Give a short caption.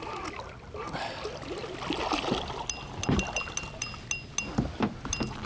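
Spinning reel being cranked as a blue catfish is reeled up to the side of a boat.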